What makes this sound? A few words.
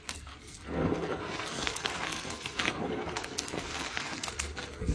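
gym chalk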